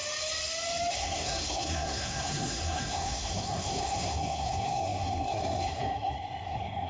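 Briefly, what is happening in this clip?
Hanshin electric train accelerating.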